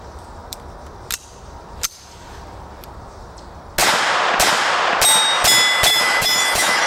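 A few light metallic clicks, then about halfway in a Beretta 21A .22 pistol fires a quick string of about seven shots with Federal bulk-pack ammunition. Several hits set a steel target ringing, and the ringing fades out after the last shot.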